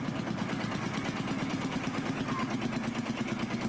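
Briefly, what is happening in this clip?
Vintage tractor engines running as the tractors drive past in procession, a rapid, even beat of firing strokes.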